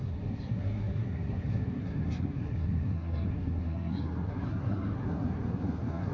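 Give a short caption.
Steady low rumbling noise, like a running vehicle, with indistinct voices underneath.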